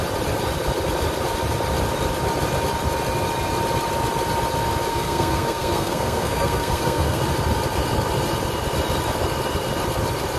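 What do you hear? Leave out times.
Refrigeration condensing unit running steadily, compressor and condenser fan with a low hum and a thin steady whine. It runs with its stuck-open high pressure switch jumpered out.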